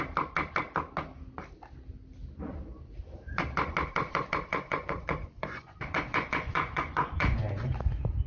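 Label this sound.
cleaver chopping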